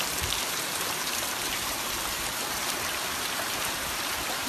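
Rain falling steadily on concrete and on the water of a cement fish tank, an even hiss of drops.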